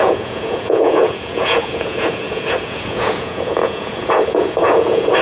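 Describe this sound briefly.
Ultrasonic Doppler flow detector's speaker playing a dog's arterial pulse as repeated whooshing beats, with louder scratchy bursts as tape is pressed over the probe.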